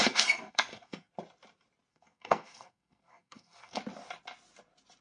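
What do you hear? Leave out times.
Sheet of designer paper handled on a paper trimmer: several bursts of rustling and rubbing with a few light clicks.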